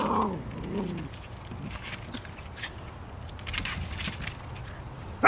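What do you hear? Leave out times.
Small dogs at play.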